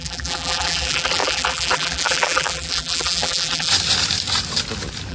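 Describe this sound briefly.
Crushed ice poured from a plastic bag onto chopped sugarcane in a plastic basin: chunks of ice clattering and knocking together, with the plastic bag rustling.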